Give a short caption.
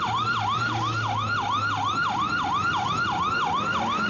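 Emergency-vehicle siren sounding over the rumble of passing motorcycles.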